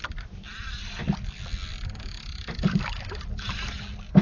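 Wind and water noise on a small wooden outrigger boat at sea, with a few dull knocks about every second and a half.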